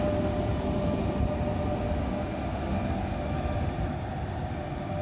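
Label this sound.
tram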